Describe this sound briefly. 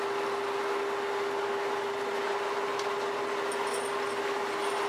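Steady machinery drone from a fishing vessel, with a constant pitched hum that does not change.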